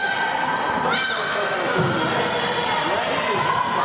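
Game sound of an indoor volleyball match: players' and spectators' voices echoing in a large gym, with the thud of ball contacts. The sound briefly drops out just after the start.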